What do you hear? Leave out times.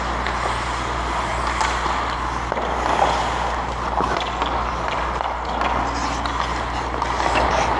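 Ice hockey play heard from the goal: skate blades scraping the ice, with scattered sharp clacks of sticks and puck over a steady low hum in the rink.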